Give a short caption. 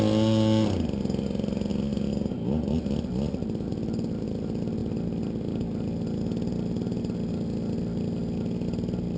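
Engine of a 1/4-scale RC biplane, heard close up from a camera on the plane, running steadily on the ground.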